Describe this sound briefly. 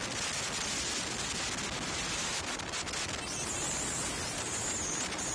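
Loud, steady wind rush buffeting the microphone of a motorcycle rider moving at road speed, covering the motorcycle's own engine.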